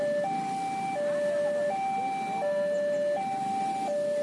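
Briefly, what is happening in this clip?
Railway level-crossing warning alarm sounding a two-tone signal, a higher and a lower note alternating in an even rhythm, warning that a commuter train is approaching. Idling and creeping motorbikes and cars rumble underneath.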